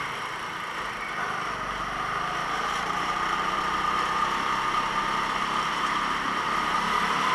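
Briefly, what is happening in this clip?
Go-kart engine running at racing speed.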